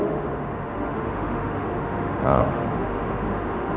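Steady background room noise, an even low hiss and hum, with a man's brief spoken "ha" about two and a half seconds in.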